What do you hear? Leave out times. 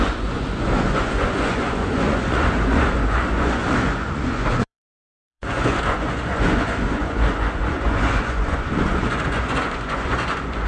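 Tatra T3 tram heard from inside the car as it runs along the track: a steady rumble of wheels on rail and running gear.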